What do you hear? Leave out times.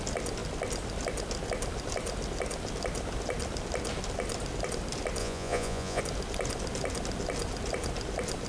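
Meccano-built Stirling engine running steadily.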